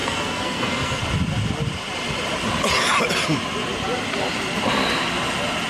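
Low, indistinct voices over a steady outdoor background, with a short noisy burst about two and a half seconds in.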